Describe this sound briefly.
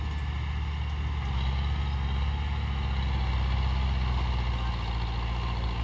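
Diesel engine of a small crawler bulldozer pushing soil, running steadily under load.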